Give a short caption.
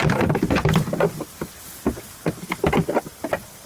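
Goats scuffling.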